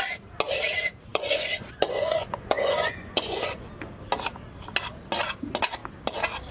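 Spatula scraping onion and green chilli out of a tilted metal frying pan into a bowl of beaten egg, in several quick strokes, followed by a run of short sharp taps against the pan.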